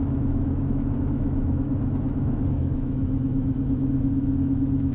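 Pickup truck pulling a loaded hay trailer, heard from inside the closed cab at road speed: a steady drone of engine and road noise.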